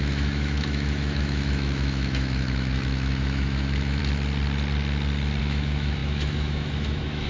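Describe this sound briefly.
Mahindra eMax 20S HST compact tractor's diesel engine running steadily at working revs while driving a snowblower that is throwing snow.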